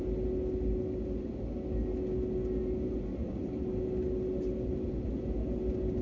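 Jet airliner heard from inside the cabin while taxiing: a steady engine drone with one held tone over a low rumble from the engines and the wheels on the ground.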